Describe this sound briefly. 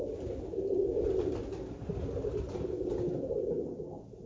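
Alföldi-Körösi tumbler pigeons cooing, many birds overlapping in a continuous low chorus.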